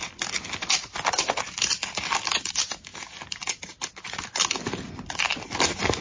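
Thin tea-bag paper being torn slowly by hand in many short, irregular, crackly rips, with some crinkling as it is handled.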